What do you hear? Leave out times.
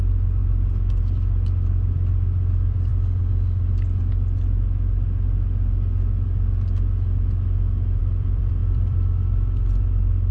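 Semi-truck's diesel engine idling, a steady low rumble heard inside the cab, with a few faint clicks now and then.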